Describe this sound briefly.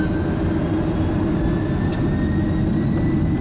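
Boeing 757-200's Pratt & Whitney turbofan, heard from the cabin, spooling up to takeoff thrust.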